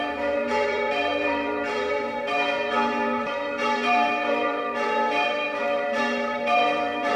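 A peal of church bells ringing, struck about twice a second, each stroke ringing on under the next.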